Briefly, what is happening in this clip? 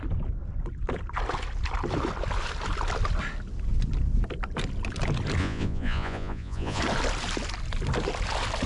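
Water sloshing and lapping around a drifting Sea-Doo jet ski.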